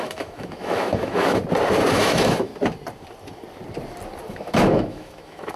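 A heavy plastic tub scraped and slid into a pickup truck's load bed, then one loud bang as the tailgate is slammed shut late on.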